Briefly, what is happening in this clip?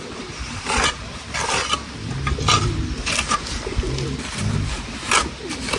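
Steel trowel scraping and tapping wet cement mortar on concrete blocks, in irregular short scrapes and sharp clicks.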